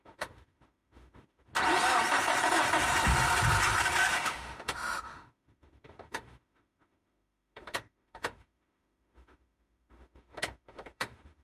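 Suzuki APV engine cranked on the starter for about three seconds, with its fuel hose just emptied and needing to be pumped full again. The sound then fades away, and a few scattered sharp clicks follow.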